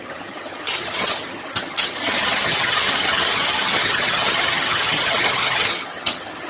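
Old 8mm film projector switched on after a few clicks at its controls. Its motor and plastic cooling fan run with a steady whir and faint low hum for about three and a half seconds, then two more clicks and it shuts off.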